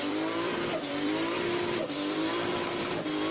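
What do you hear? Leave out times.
Nissan 180SX engine held at a steady high pitch with a rapid stutter, its rear tyres spinning and squealing in a burnout.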